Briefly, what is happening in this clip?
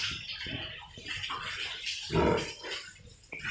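Irregular splashing and running water on a wet concrete pig-pen floor, mixed with pigs grunting and snuffling.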